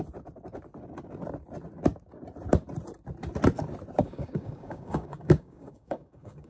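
Hands opening and handling a cardboard box: rustling with irregular sharp knocks and taps, a handful of them louder.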